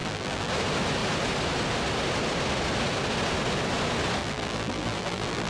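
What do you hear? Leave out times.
Steady rushing of a swollen, fast-flowing river in flood, with turbulent whitewater churning along the bank.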